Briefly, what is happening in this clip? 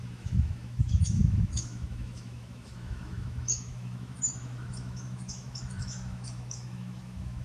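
Wild birds chirping in the tree canopy: many short, high chirps scattered throughout.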